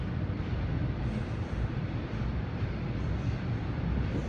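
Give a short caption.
Subway train running through a tunnel, heard from inside the car: a loud, steady rumble of wheels on rails and motors.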